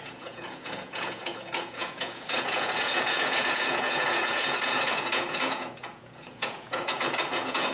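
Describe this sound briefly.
Steel cross-slide screw of a South Bend 13-inch lathe being turned and worked by hand in the saddle, metal rubbing and clicking in quick succession.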